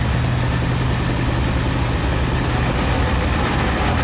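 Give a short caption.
Turbocharged 7.3-litre IDI diesel of a 1992 Ford F-Super Duty service truck running steadily at low speed in low-range four-wheel drive.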